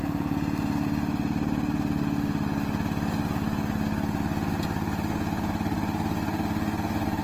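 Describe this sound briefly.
Gasoline engine of a tracked remote-control mower running steadily as the machine cuts through tall dry grass.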